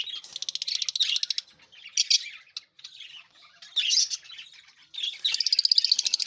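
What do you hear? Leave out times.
Fischer's lovebirds chirping shrilly.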